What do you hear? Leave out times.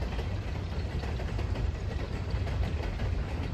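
Diesel locomotive engine passing close by.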